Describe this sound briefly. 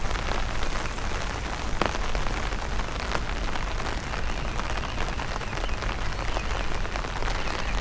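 Steady rain falling, a dense patter of drops with no letup.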